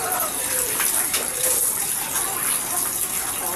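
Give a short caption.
Caged hens clucking softly over a steady high hiss.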